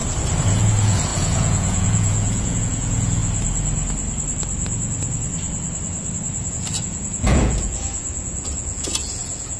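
Outdoor background noise: a steady high-pitched whine over a low rumble, with a single sharp thump about three quarters of the way through and a few faint clicks.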